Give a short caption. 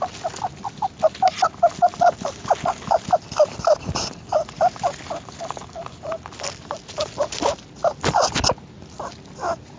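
Rabbit squeaking.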